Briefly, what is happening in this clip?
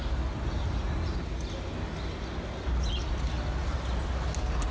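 Wind buffeting the microphone and a bicycle rolling along a paved path.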